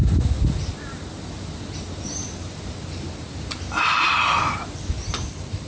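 A few low gulps as a mouthful of lager is swallowed, then a breathy exhale about three and a half seconds in. Faint bird chirps behind.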